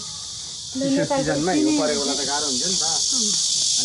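Steady high-pitched insect buzzing throughout, growing louder near the end, with a person talking over the middle of it.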